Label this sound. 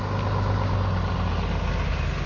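truck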